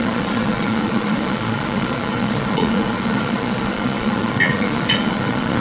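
A utensil stirring food in a bowl, clinking against the bowl three times: once about three seconds in and twice near the end, over a steady low hum.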